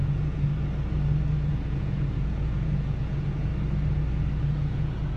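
A car's steady low rumble heard from inside the cabin, an even drone with no breaks.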